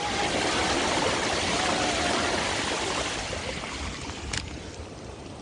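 Mountain bike tyres rolling through shallow water over a concrete ford, with a steady hiss of splashing spray that thins out in the last second or two as the bike reaches drier ground. A single sharp click comes about three quarters of the way through.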